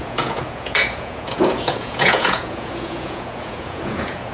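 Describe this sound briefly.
About twenty sharp clicks and taps at an irregular pace, like small hard objects being handled and set down.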